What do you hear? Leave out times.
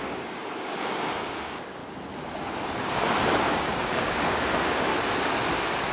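Sea waves washing onto a pebble beach.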